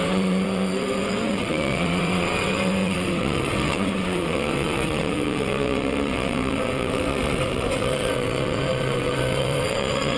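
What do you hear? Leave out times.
Porsche 997 race car's flat-six engine under hard driving, its pitch climbing as it pulls through the gears and dropping as it brakes and downshifts, over and over.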